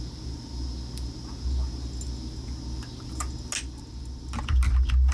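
Lipstick tubes and caps being handled: a few sharp plastic clicks and taps, with a cluster of clicks and a low handling rumble about four and a half seconds in. A faint steady high whine runs underneath.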